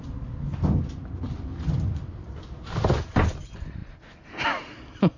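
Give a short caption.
Thuds and knocks of a person climbing down through a roof access hatch without a ladder, body and boots bumping the hatch frame.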